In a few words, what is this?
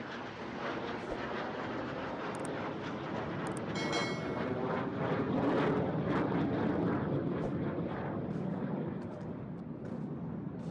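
jet aircraft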